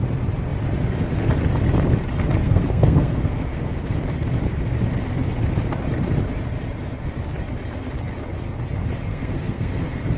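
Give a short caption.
Steady rush of wind on the microphone with the rolling tyre noise of a mountain bike descending a dirt singletrack.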